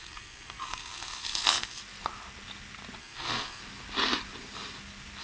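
Biting into and chewing a fried chicken empanada, the crisp fried pastry crust crunching in a series of short bursts, loudest about one and a half seconds in and again around four seconds in.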